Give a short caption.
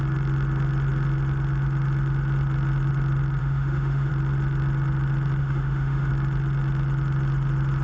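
Helicopter in steady flight: its engine and rotor make a constant loud drone that does not change, heard close up from a camera mounted on the aircraft's fuselage.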